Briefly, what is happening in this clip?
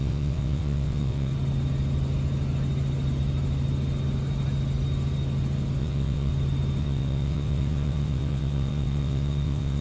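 Helicopter in flight: a loud, steady drone of rotor and engine with a thin high whine held above it.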